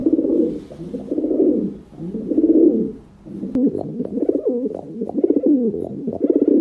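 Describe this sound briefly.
A male domestic pigeon cooing over and over in low, pulsing phrases: the classic coo, which a pigeon uses either to warn a rival off its territory or to court a female. Here it is aimed at its own reflection.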